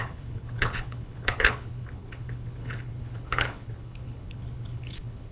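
Metal suppressor baffles clicking and tapping as they are slid apart and set down one by one on a wooden tabletop: a handful of light, irregularly spaced knocks over a faint steady low hum.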